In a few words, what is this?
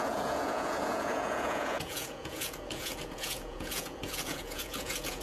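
metalworking tools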